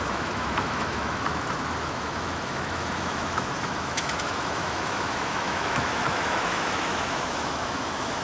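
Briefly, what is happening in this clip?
Steady road traffic noise, an even hum of passing vehicles.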